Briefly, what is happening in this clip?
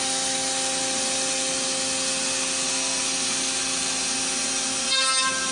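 KOMO XL 524 CNC router spindle running steadily as it machines an aluminium extrusion, a steady whine throughout.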